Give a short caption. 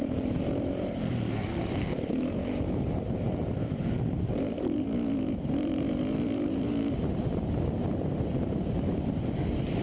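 Motocross bike's engine racing hard on a dirt track, heard up close from an on-board camera. The revs keep rising and falling as the rider opens and closes the throttle through corners and jumps.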